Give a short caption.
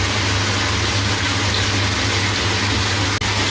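Chicken pieces deep-frying in hot oil in a metal pan: a steady sizzle with small crackles.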